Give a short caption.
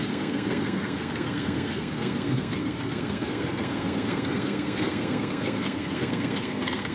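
Kubota rice combine harvester running steadily under load as it cuts rice: its diesel engine together with the clatter of the header and threshing machinery.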